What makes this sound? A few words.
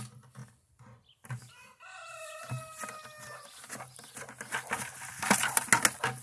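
dog with bucket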